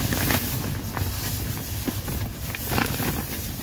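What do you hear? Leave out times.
Irregular rustling and crinkling of a sleeping bag and tent fabric as a person shifts around lying down inside a small tent.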